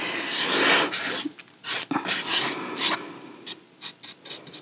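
Paintbrush bristles dragging acrylic paint across a stretched canvas. One longer scratchy stroke comes first, then a run of short strokes.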